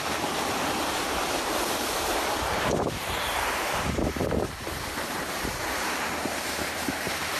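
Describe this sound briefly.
Wind rushing over a phone microphone while moving down a ski slope, mixed with the hiss of sliding over packed snow.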